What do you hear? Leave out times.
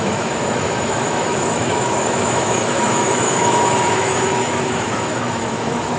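Steady, dense din of warehouse machinery, conveyor belts and packing machines running, with a thin steady high whine over it.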